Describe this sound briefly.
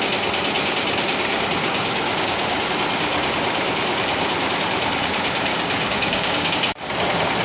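Multi-head computerised embroidery machine stitching: a loud, fast, steady clatter of many needle heads running at once.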